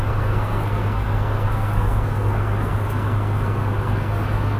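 Steady road noise heard from inside a car's cabin while driving through a road tunnel: a constant low drone from tyres and engine under an even hiss.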